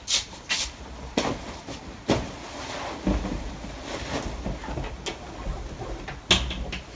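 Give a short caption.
Scattered clicks and knocks of clothes hangers and hanging clothes being handled on a rail.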